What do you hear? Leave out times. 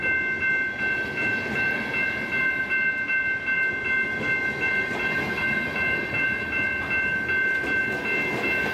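Freight cars rolling past at a grade crossing, their wheels clacking over the rail joints, with a steady high ringing from the crossing bell.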